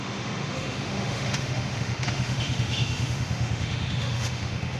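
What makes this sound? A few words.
traffic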